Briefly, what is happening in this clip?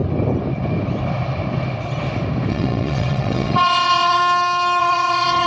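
Passenger train hauled by an Indian Railways WAP-series electric locomotive approaching at speed.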